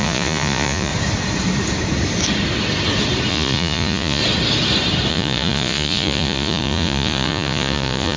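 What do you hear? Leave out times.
A freight train rolling past close by: a long string of open hopper wagons running over the rails with a steady, continuous wheel-and-rail noise.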